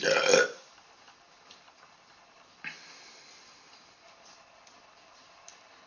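A man's loud burp of about half a second at the very start. Faint clicks and a brief rustle follow about three seconds in.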